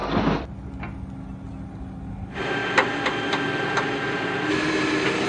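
Excavators at work across several short clips cut together: a diesel engine running steadily, with a few sharp metal clanks and knocks as the bucket dumps soil and stones.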